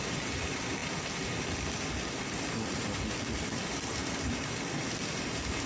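Beef steak sizzling steadily on a hot griddle pan.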